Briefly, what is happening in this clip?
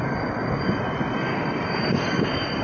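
Steady road noise inside a moving Nissan van's cabin.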